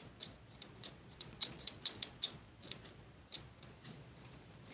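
Sharp clicks of a small plastic Kinder Surprise toy figure being worked and turned in the fingers: an irregular run of about three clicks a second that stops about four seconds in.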